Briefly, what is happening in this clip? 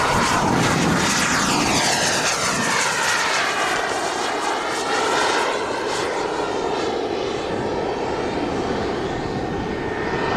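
Engine of a large radio-controlled model jet, a scale de Havilland Vampire, running at power through its take-off and climb-out.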